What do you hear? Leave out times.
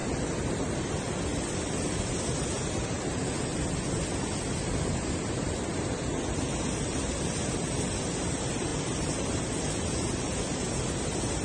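Steady rushing of river water pouring over a low concrete weir spillway.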